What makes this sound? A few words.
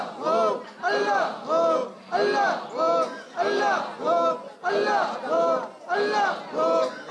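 chanting crowd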